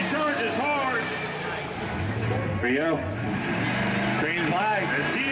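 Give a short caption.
Street cars racing on an oval track, their engines running hard under acceleration, mixed with spectator voices.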